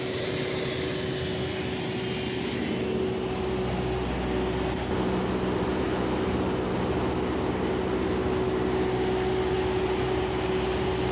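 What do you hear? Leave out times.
CNC router spindle whining at a steady pitch as its pointed engraving bit carves fine lettering into a wooden block.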